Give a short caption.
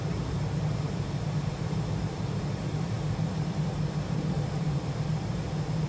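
Electric passenger train running at a steady speed, heard from inside the driver's cab: a steady low drone with no breaks.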